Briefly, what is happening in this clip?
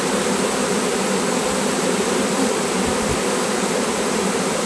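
A honeybee swarm buzzing, hundreds of bees flying around the clustered swarm close by, a steady, even hum.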